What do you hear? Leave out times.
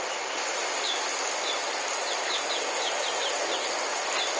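Steady outdoor background hiss with small birds chirping over it.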